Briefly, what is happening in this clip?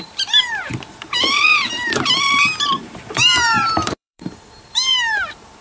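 A litter of young kittens meowing over and over, several at once: short, high mews that mostly fall in pitch.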